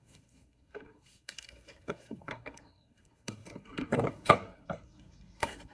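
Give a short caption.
Irregular knocks, clicks and scrapes of a screwdriver and hands working on the plastic shell and metal base of a rusty hoverboard during disassembly, with the rubber foot pad being pried off.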